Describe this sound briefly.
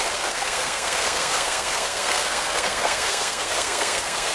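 Shallow river water flowing steadily, a constant rushing hiss.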